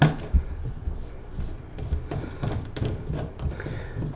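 Light, irregular ticks and scrapes of a foot-lock bathtub drain stopper being screwed into the drain by hand, with one sharper click just after the start.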